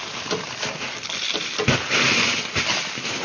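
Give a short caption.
Rustling and scraping of a snow-covered canvas winter boat cover as it is pulled open and climbed over.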